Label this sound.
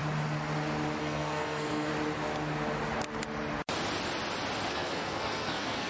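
traffic, siren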